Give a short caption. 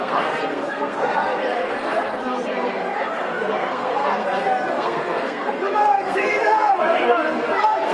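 Crowd chatter in a large hall.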